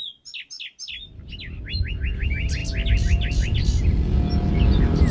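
Birds chirping and singing in short sweeping notes, with a quick run of repeated chirps in the middle, over a low rumbling noise that grows steadily louder.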